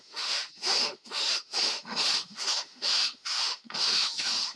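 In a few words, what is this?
paintbrush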